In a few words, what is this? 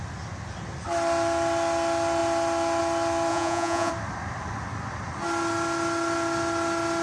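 train horn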